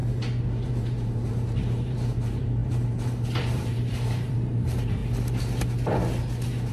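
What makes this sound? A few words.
room hum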